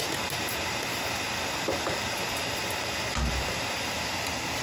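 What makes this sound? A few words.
kitchen containers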